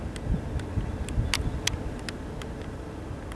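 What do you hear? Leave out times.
Freight train rolling past.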